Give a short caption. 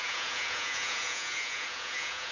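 Handheld electric grinder cleaning the weld beads off the corners of a uPVC window frame: a rasping grind over a steady motor whine.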